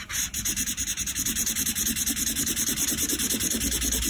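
Felt-tip Crayola marker scrubbing back and forth on paper while colouring in a large area: faint, quick, even rubbing strokes, about five a second, starting about half a second in.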